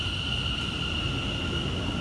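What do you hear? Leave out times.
Electric multiple-unit passenger train pulling out and accelerating away: a steady electric whine over wheel rumble on the rails.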